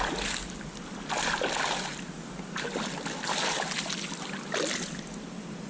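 Hooked smallmouth bass splashing and thrashing at the water's surface in several short bursts as it is reeled in.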